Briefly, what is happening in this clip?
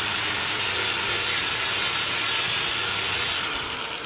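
Electric angle grinder with a sanding pad running against metal.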